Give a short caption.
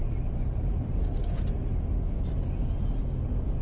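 Steady low road and engine rumble inside a car's cabin.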